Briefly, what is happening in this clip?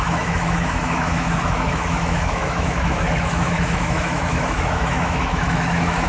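Hydraulic excavator's diesel engine running with a steady drone as the machine digs in a narrow trench.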